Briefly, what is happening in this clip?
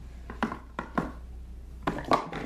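Plastic sport-stacking cups clattering in rapid strings of taps as they are stacked up and down through a cycle on a mat.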